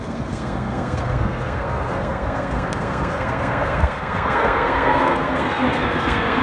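Jet engine noise from a formation of aerobatic jets flying overhead, a steady rush that grows louder in the second half.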